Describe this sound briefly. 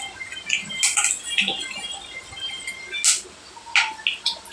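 Chili flakes frying in hot mustard oil in a kadai on a gas stove.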